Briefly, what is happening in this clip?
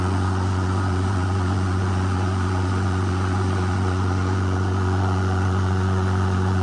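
Supercharged airboat engine and propeller running at a steady cruise, loud and unchanging in pitch.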